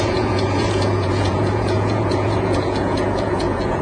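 Electric oven running while baking, a steady low hum with a fast, light, even ticking at about four ticks a second.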